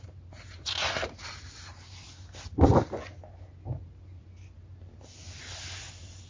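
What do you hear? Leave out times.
Coloring book pages turned and smoothed flat by hand: faint paper rustles and swishes, four or five of them with quiet pauses between.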